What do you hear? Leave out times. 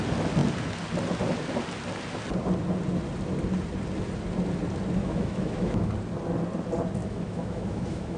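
Thunder in a rainstorm.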